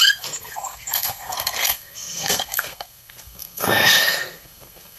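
Light scattered clicks and knocks of a metal lock cylinder being handled and taken out of a bench vise, with a brief scraping rustle about four seconds in.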